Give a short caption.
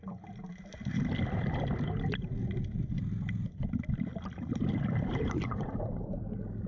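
Scuba diver breathing through a regulator underwater.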